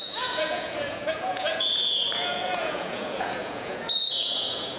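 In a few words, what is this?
buzzer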